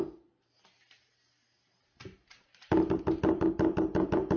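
Fist or hand rapidly pounding a tabletop, about seven knocks a second, starting about three seconds in after a few single knocks, to slide a banknote out from under an upside-down glass bottle.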